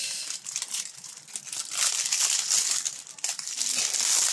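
Plastic packaging of a diamond painting kit crinkling and rustling as it is handled and unwrapped, louder near the end.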